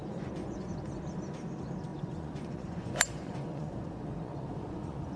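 A golf club strikes the ball off the tee: one crisp, sharp click about two and a half seconds in, with a brief ring after it.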